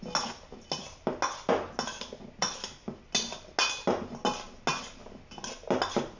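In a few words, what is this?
mixing bowl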